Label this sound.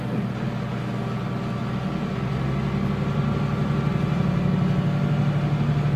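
diesel railcar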